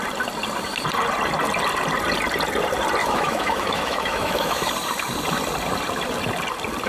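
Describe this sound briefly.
Scuba diving regulator bubbles heard underwater: a steady bubbling, watery rush, with louder hissing bursts of exhaled bubbles several times.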